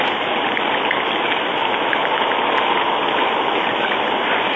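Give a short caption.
A steady outdoor hiss with a few faint scattered clicks and crunches from raccoon dogs foraging and feeding on the ground.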